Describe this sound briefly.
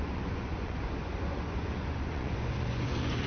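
Diesel coach engine running at idle amid bus-terminal traffic noise.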